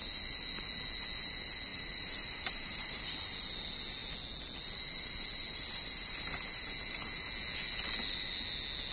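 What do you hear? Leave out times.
Insect chorus in dry forest, a steady, high-pitched shrill of many insects calling together without a break.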